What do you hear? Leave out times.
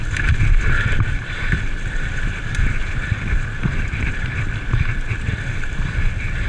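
Giant full-suspension mountain bike rolling along leaf-covered dirt trails: a steady low rumble of tyres and wind over a constant high whirring.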